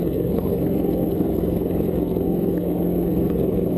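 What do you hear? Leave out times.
Hughes light helicopter's piston engine and rotor running steadily, a constant engine hum over a fast low beat from the blades.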